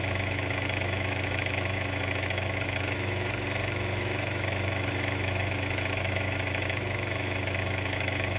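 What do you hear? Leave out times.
A mixer's motor running steadily, an even hum that does not change.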